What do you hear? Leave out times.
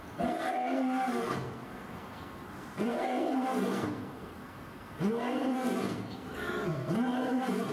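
Male lion roaring a full bout.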